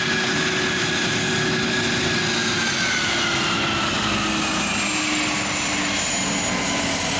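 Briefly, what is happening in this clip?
Dassault Falcon 7X business jet taxiing close by, its three Pratt & Whitney Canada PW307 turbofans whining at idle; the whine slides down in pitch as the jet goes past.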